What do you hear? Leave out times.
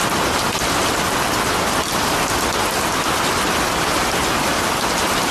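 Steady rain falling, a constant hiss scattered with sharp ticks of individual drops.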